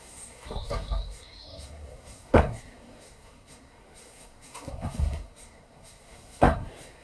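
Thuds of hands and feet landing on an exercise mat during down-ups, jumping down into a plank and jumping back up: about two repetitions, each with a softer shuffle followed by a sharp single thud, the sharp ones about four seconds apart.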